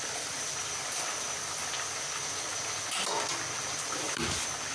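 Chicken pieces frying in oil in a kadai with a faint steady sizzle, while metal tongs lifting them out knock against the pan a few times past the middle and once with a sharp clack about a second later.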